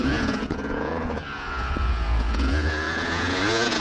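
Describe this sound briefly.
Dirt bike engine revving up and down again and again. Heavy low rumble and knocks come from the jostled camera microphone.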